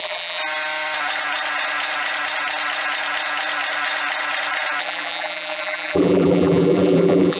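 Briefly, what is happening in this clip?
Hand hammer striking red-hot rebar steel on an anvil while forging a blade's rough profile.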